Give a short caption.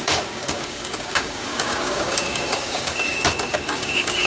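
Plastic housing of a Canon Pixma MP287 printer being pried open and handled.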